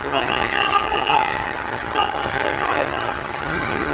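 Men's voices calling out across a football pitch, faint and broken into short shouts, over steady open-air background noise.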